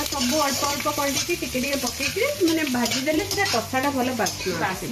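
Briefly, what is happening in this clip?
Onions and whole spices frying in oil in an iron kadai, sizzling while a metal spatula stirs and scrapes them around the pan again and again.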